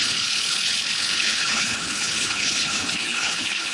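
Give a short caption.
Quad bike engine running while riding over rough gravel, its revs rising and falling again and again.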